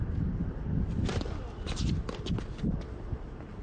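Tennis being played on an outdoor hard court: a crisp racket-on-ball hit about a second in, then a series of quieter sharp ticks of the ball and shoes on the court.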